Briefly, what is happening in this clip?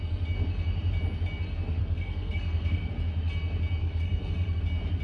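Railroad grade-crossing warning bell ringing steadily over the low, even drone of the diesel locomotives' engines at the crossing.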